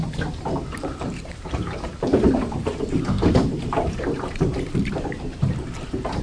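Small waves lapping and slapping against an aluminium jon boat's hull, with scattered light knocks and rustling.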